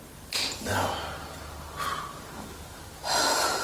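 A single sharp finger snap about half a second in, then a breathy exhale like a sigh near the end.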